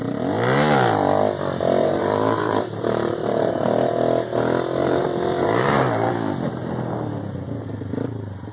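Small motorcycle engine revving hard twice, about half a second in and again about five and a half seconds in, holding high revs in between while the bike is ridden up in a wheelie.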